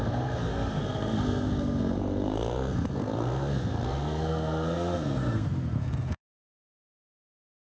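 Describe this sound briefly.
Dirt bike engine revving hard, its pitch climbing and falling again and again, as in wheelie riding.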